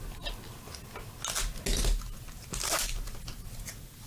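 The wrapper of a Topps Heritage baseball card pack being torn open and crinkled by hand, in a few short rips about halfway through and again near the end.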